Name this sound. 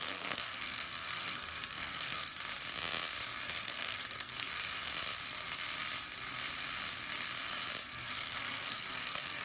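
welding arc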